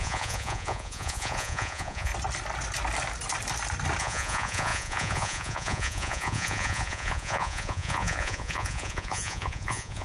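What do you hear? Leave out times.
Horse's hooves clip-clopping on a gravel drive, heard from inside an enclosed buggy, over a steady low rumble.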